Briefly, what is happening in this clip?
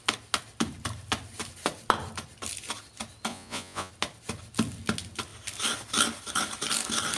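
A pestle pounding and crushing blocks of gym chalk in a mortar.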